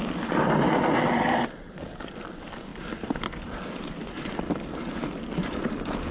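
Mountain bike riding on a dirt trail: tyres rolling on dirt, with scattered gravel ticks and small rattles from the bike. Near the start a loud, harsh noise lasts about a second and cuts off sharply.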